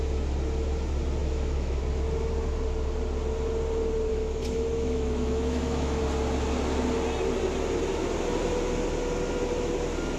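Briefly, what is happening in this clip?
Diesel engine of a Dynapac road roller running steadily with a constant high whine over a deep rumble, growing slightly louder as the machine comes up close.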